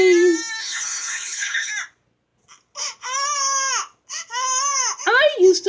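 A baby crying: one long wail falling in pitch, then after a short pause three shorter cries.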